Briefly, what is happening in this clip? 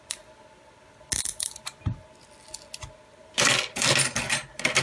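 Small parts of an opened Huawei Y9a smartphone being handled and pried: irregular clicks and a handful of short scraping, rattling bursts.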